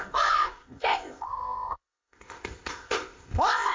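Startled, high-pitched voices crying out, cut by a steady half-second censor bleep that covers a word. A few sharp knocks come just before a last loud cry near the end.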